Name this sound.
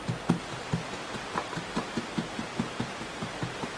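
paintbrush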